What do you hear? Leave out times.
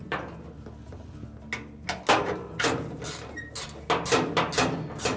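A 3/8-inch socket ratchet clicking in quick runs of strokes as it loosens the bolts that hold a top-load washer's cabinet top, with short pauses between runs.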